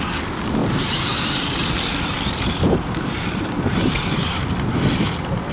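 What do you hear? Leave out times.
Small battery-powered RC stunt car driving over concrete, its electric motor whirring and wheels rolling, mixed with low wind buffeting on the microphone.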